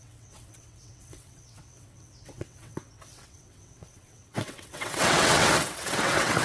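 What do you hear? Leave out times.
Dry palm fronds rustling and crackling as they are handled and dragged.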